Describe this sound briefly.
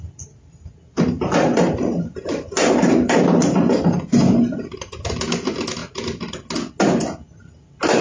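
Hand tools and screws working on a microwave oven's sheet-metal cover as it is fastened back on: irregular metallic clicks, taps and rattling.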